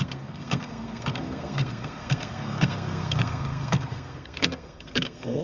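Repeated sharp clicking, about twice a second, over a low steady hum inside a car, as the seatbelt buckle and its freshly spliced chime-switch wiring are wiggled to check that the connection holds.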